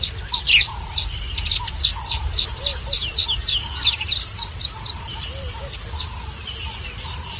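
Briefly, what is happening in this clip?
Outdoor night ambience of wildlife calls.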